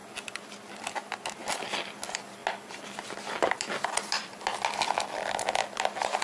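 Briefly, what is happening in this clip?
Plastic clicks, scraping and crinkling as a replacement lens is pressed into a motocross goggle frame and the frame is flexed and handled. Scattered sharp clicks.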